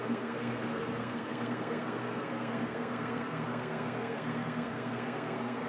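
General hydraulic elevator cab travelling down between floors: a steady hum with a low, even tone and no change in pitch.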